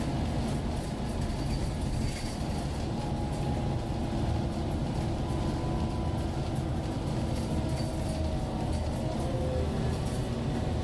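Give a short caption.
Scania N94UD OmniCity double-decker bus heard from a seat inside while it drives: the diesel engine and ZF automatic gearbox drone steadily over road noise, with a whine that drifts up and down in pitch. The body gives occasional rattles.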